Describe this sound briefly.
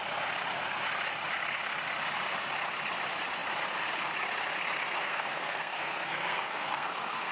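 A passenger train hauled by a CC206 diesel-electric locomotive approaches.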